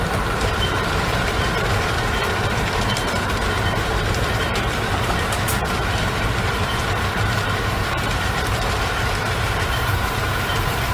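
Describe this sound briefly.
HO scale model trains running on the layout track: a steady low running noise with a faint steady whine and a few light clicks.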